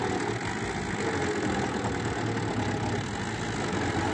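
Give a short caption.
Small crawler bulldozer's diesel engine running steadily as it pushes wet soil and mud, with a deep steady hum.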